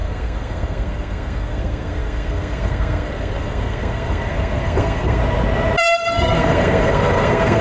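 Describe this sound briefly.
Train passing through a station.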